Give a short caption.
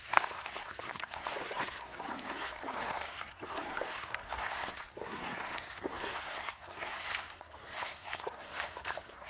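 Splashing and sloshing of feet wading through shallow water.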